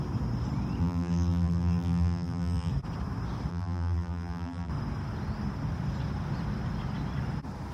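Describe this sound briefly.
Outdoor ambience of insects droning steadily at a high pitch.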